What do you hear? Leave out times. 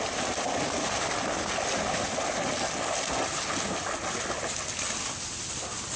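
Dogs swimming in a pond.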